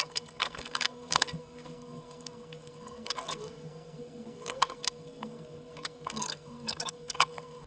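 Scissors snipping thin wires, with small clicks of wire and tools being handled, in scattered clusters over a faint steady hum.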